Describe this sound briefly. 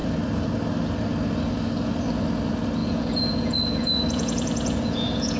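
Steady low rumble of outdoor background noise with a faint steady hum.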